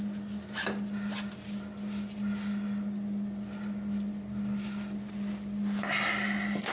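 Pliers working a steel cotter pin out of a tractor linkage pin: a few light metal clicks, then a scrape and a sharp metallic click near the end. A steady low hum runs underneath.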